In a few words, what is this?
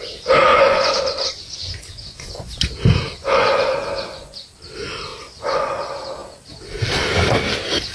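breathing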